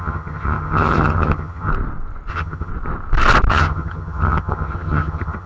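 Underwater sound in shallow water: a constant low rumble of moving water with a steady hum over it, and scraping, crackling bursts as a hand digs into the sandy bottom close to the camera, loudest about three and a half seconds in.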